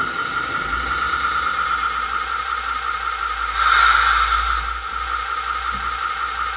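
G-scale model train rolling along the track with a low rumble and a steady high whine, coming to a stop. A louder burst of hiss rises about three and a half seconds in and fades within a second.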